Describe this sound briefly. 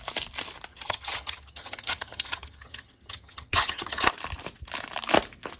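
Foil trading-card pack being torn open by hand, its wrapper crinkling and crackling as the cards are pulled out.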